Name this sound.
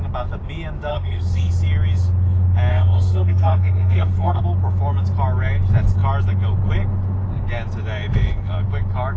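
car exhaust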